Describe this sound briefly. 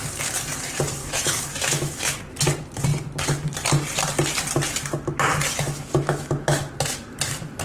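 Steel spoon stirring and scraping mashed ripe banana and powdered sugar in a stainless steel bowl.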